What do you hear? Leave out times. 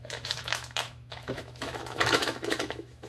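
Foil wrapper being peeled off a block of cream cheese and crumpled by hand: irregular crinkling and crackling.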